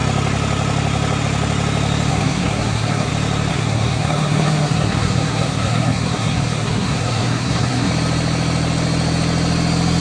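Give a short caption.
Secondhand four-cylinder diesel engine running on a test stand.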